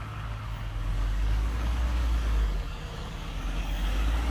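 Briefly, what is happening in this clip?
Heavy diesel engine of a construction truck or machine running steadily.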